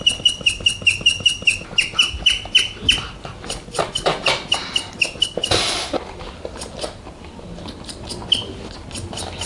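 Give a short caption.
Guinea pig chirping.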